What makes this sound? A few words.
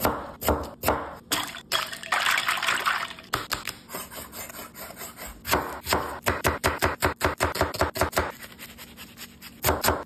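knife chopping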